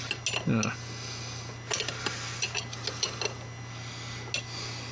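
Steel wrench clinking against the hydraulic hose fittings of a tractor's top link, a scatter of sharp metallic clicks with a quick cluster of them from about two to three and a half seconds in.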